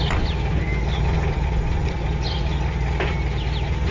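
UAZ off-road vehicle's engine idling with a steady low hum, with one sharp click shortly after the start. The engine gets louder just before the end as the vehicle begins to pull away.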